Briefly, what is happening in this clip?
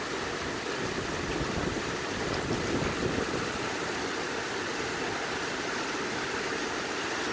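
Heavy rainstorm with strong wind.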